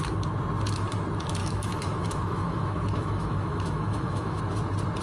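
Light, irregular clicks and taps of kitchen containers and utensils being handled while spices are added to the pot, over a steady low hum.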